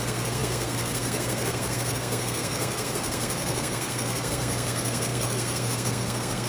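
Pencil scribbling and shading on sketchpad paper: a steady scratchy rasp over a constant low hum.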